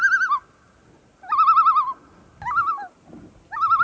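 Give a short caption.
Common loons calling across a lake.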